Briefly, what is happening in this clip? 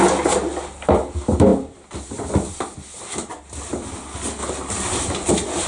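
Rubber-gloved hands rubbing a sponge over the wet plastic body of a Numatic Henry vacuum cleaner, with many small knocks as the plastic shell is handled.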